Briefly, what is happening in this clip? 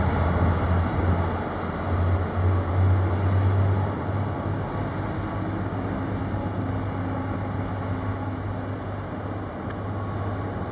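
High-speed catamaran ferry running past at speed: a steady low drone from its engines over a broad rushing noise.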